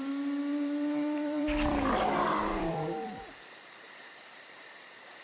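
A man's long held yell breaks, about two seconds in, into a rough, noisy roar with a deep rumble underneath. Its pitch sags and wavers before it stops about three and a half seconds in, leaving faint hiss.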